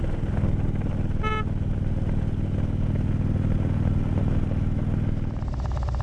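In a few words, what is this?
motorcycle engine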